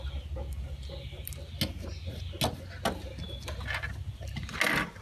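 Scattered light clicks and ticks of a metal grooming comb and scissors working the foot fur of a Newfoundland dog, with one louder, short rustling burst about four and a half seconds in.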